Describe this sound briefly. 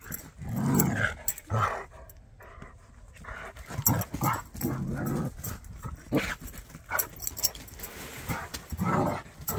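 A Jack Russell puppy and a Bernese mountain dog playing together, with short, irregular dog vocalisations coming on and off, with brief pauses.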